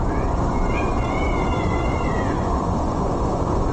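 An animal's drawn-out, high whining call that rises at the start, holds for about two seconds and falls away before the end, over a steady low background rumble.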